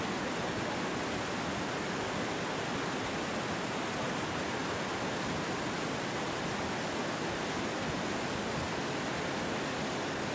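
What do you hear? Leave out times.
Floodwater rushing under a raised reservoir sluice gate, a loud, steady rush of falling, churning water.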